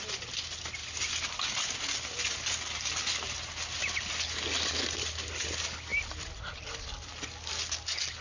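Muscovy ducklings feeding on watermelon rinds among dry leaves: many quick clicks and rustles of bills pecking, with a few brief high chirps.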